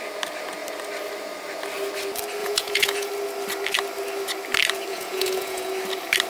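About five sharp little clicks and taps in the second half, as tweezers set tiny candy decorations onto a chocolate donut on a small toy plate. A faint steady hum runs underneath.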